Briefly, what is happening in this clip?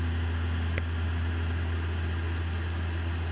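Turboprop seaplane's engine and propeller droning steadily in cruise, heard from inside the cabin.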